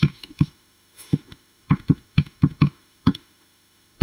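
Keys being pressed on a Texas Instruments scientific calculator: about fifteen faint, short plastic clicks at an uneven pace.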